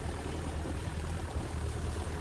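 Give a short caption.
Jeep driving along a wet, muddy dirt track.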